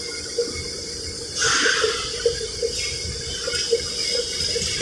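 Metal shop machinery running with a steady hiss, with a brief louder rush of hiss about one and a half seconds in and faint light ticks a few times a second.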